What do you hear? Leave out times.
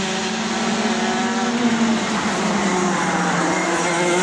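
A pack of two-stroke Rotax Max racing karts going past at speed, many engines revving at overlapping pitches that rise and fall. The sound builds, fades.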